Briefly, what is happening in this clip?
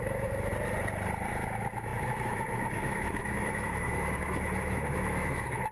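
Go-kart engine running at speed, its pitch rising and falling again and again as the kart accelerates and slows.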